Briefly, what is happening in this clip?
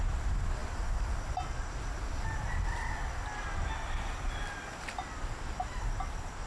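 Roosters crowing several times in the background over a steady high insect drone, with a few sharp clicks from a knife splitting a stick of kindling.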